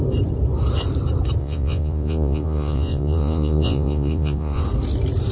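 Factory edge of a Nedfoss 15-inch camp hatchet shaving thin curls down a split stick to make a feather stick, a quick, irregular run of short, crisp scraping strokes over a low steady rumble.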